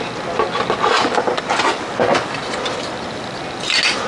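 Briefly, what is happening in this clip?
Hand-held aerosol spray paint can and a foam model jet being handled.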